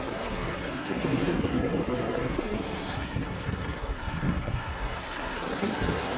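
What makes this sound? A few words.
surf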